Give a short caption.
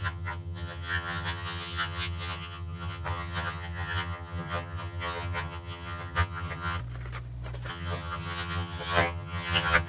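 Sheets of white paper being handled and folded into an origami model: scattered rustling and crinkling with small sharp crackles, over a steady low hum.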